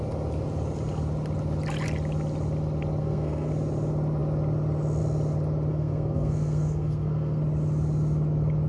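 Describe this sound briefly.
Small waves lapping and splashing against shoreline boulders on a lake, under a steady low engine hum from a motorboat on the water, with a few sharper splashes.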